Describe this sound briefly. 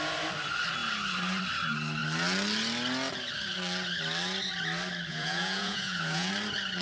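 BMW E30 drifting: its engine is revved hard, rising and falling over and over, while the rear tyres squeal steadily.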